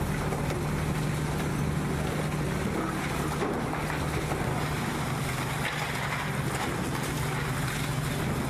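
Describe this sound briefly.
Hitachi demolition excavator tearing down a concrete building: its diesel engine runs with a steady low hum while concrete crunches and breaks.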